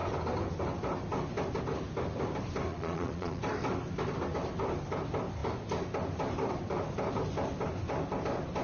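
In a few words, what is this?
monkey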